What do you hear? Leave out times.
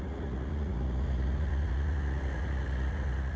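Single-car diesel railcar running past with a steady low engine drone and rail and running noise.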